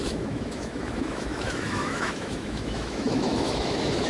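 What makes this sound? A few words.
ocean surf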